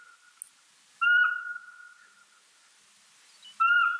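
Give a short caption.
Pygmy owl calling: a long series of clear whistled notes.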